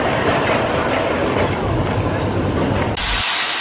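Narrow-gauge steam locomotive standing with a steady hiss of steam and a low rumble, broken by a few sharp metallic clicks. A little after three seconds in, the sound cuts abruptly to a quieter, thinner hiss.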